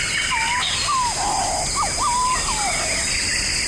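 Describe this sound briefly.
Bird chirps and twittering over a steady high, insect-like whine and hiss.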